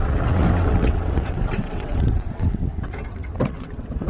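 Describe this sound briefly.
Farmtrac tractor running under load as it hauls a trailer full of stones over a rocky track, with stones crunching and knocking under the wheels a few times and wind rumbling on the microphone.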